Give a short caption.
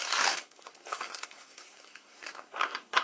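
Rustling of tarot cards being handled.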